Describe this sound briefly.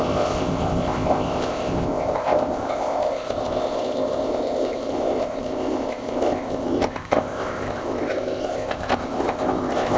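Skateboard wheels rolling over rough asphalt.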